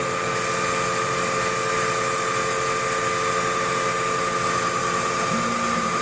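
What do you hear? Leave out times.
EMCO Mill 55 CNC mill's spindle turning a half-inch end mill at 2000 RPM as it faces the top of a blue block, a steady machine sound with a high, even whine.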